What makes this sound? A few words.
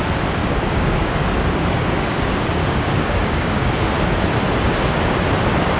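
ocean surf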